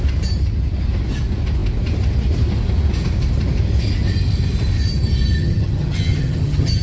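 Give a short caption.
Freight cars of a Herzog rock train rolling past close by: a steady low rumble of steel wheels on rail.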